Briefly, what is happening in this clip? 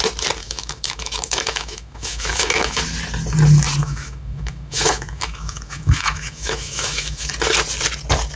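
Plastic sticker-pack sleeves crinkling and thin lace-edged paper sheets rustling as they are handled, in irregular crackly bursts.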